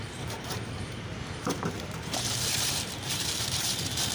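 Clear plastic bag crinkling and rustling as a nebulizer's compressor unit is handled and drawn out of it, with a sharp click about one and a half seconds in.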